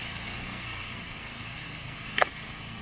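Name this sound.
ATV engine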